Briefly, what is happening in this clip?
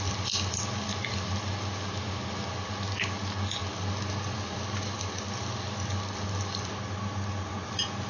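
Hot frying oil crackling and popping around breadcrumb-coated chicken nuggets as they are lifted out on a slotted spoon to drain.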